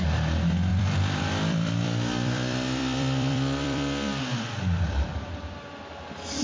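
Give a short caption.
Tez Raftar TR150 loader rickshaw's engine being revved and run.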